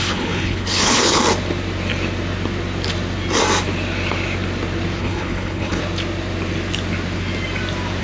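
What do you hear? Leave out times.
A man slurping instant cup ramen noodles.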